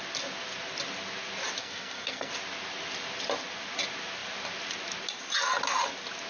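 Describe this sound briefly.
A spatula stirring raw chicken pieces through yogurt, spice paste and oil in a pot.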